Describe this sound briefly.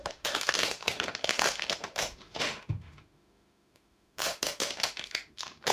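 Toy packaging being unwrapped.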